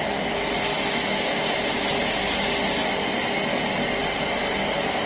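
A steady mechanical drone with a constant low hum in it, unchanging throughout, like a motor or fan running.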